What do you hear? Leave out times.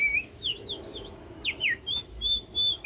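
Small plastic toy bird whistle blown in a quick string of short chirping whistles, most falling in pitch.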